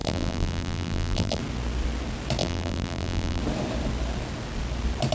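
Computer mouse button clicked in four quick double clicks spread irregularly over about five seconds, faint over a low steady hum.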